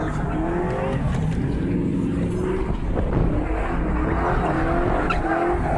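Car spinning donuts: the engine revs hard in repeated short rising sweeps over the squeal and scrub of spinning tyres.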